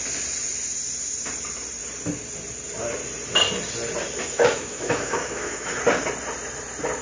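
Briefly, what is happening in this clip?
Chops searing in a hot pan, a steady high sizzle.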